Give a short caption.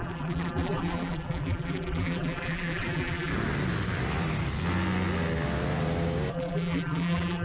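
Several off-road dirt bike engines revving hard at once, the pitch rising and falling over and over as the riders power through deep mud with rear wheels spinning.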